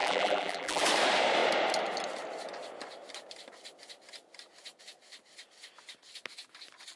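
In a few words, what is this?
gun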